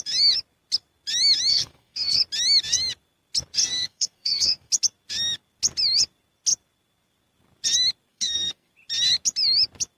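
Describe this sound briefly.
Sogok ontong sunbirds calling: many short, sharp, high chirps in quick runs broken by brief pauses. It is the busy chatter of several birds gathered together, used as a lure call for catching the species.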